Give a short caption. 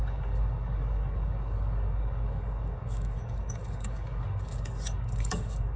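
Metal ladle scooping broth over fish in a cooking pot, with four sharp clinks of the ladle against the pot.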